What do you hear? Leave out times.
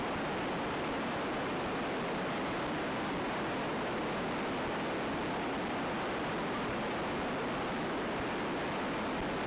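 Steady rushing of a river in flood, so loud that it overloads the microphone into a harsh, hissing noise.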